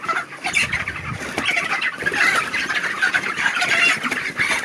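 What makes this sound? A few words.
chicken flock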